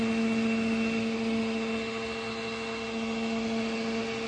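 Oster countertop blender running at a steady speed, blending a green protein shake of spinach and mixed greens. Its motor gives a loud, even hum with a steady whine.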